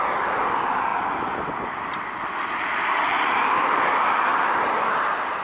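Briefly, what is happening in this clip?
Heavy diesel trucks passing one after another on a highway, engine and tyre noise swelling as each approaches and fading as it goes by.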